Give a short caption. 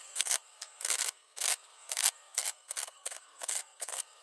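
MIG welder stitch welding thin sheet steel.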